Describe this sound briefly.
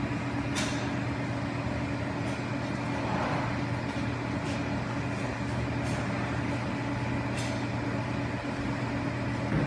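Crêpe-shop kitchen ambience.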